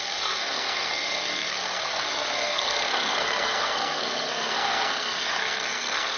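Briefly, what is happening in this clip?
Hand-held power tool running continuously, loud and steady.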